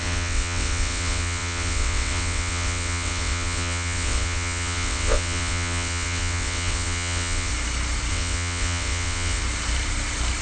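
Mini excavator's diesel engine idling steadily, a constant low hum with a steady hiss over it.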